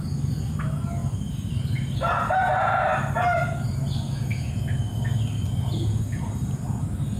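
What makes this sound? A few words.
rooster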